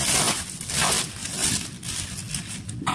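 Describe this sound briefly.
Clear plastic flower wrapping crinkling and rustling in bursts as flower stems are handled and pulled out of it.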